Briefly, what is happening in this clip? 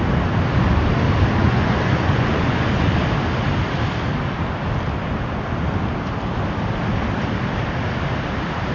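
Waves breaking and washing on a sandy shore.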